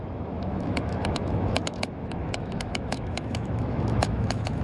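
Steady rumble of road traffic, with irregular sharp ticks about three or four a second.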